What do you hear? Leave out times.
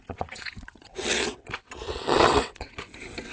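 Close-miked eating of ramyeon with sliced sausage and kimchi: steady wet chewing and crunching.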